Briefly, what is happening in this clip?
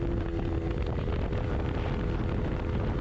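Yamaha R15M's single-cylinder 155 cc engine running under way at road speed, with wind rushing over the microphone.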